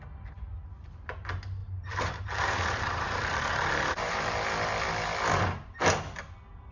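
Cordless drill-driver driving a screw into a plastic grille bracket. A few handling clicks come first, then the motor runs steadily for about three seconds with a brief hitch midway and stops. A sharp knock follows near the end.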